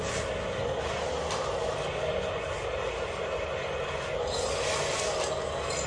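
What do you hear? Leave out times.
Huina remote-control excavator's electric motors and gears whirring steadily as the boom lowers and the bucket digs into sand, with scattered clicks and scraping of the bucket in the sand.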